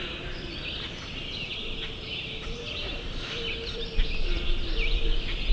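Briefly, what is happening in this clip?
Morning birdsong: many small birds chirping and trilling, with a few lower, drawn-out calls among them.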